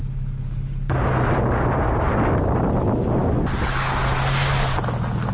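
Vehicle driving on a gravel logging road: a steady engine hum, with a loud rough rumble of tyres on gravel that comes in suddenly about half a second in.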